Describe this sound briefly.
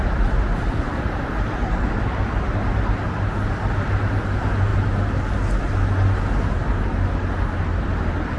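Steady road traffic noise from a busy multi-lane city road.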